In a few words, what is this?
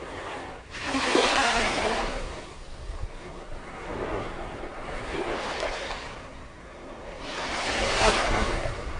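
sea waves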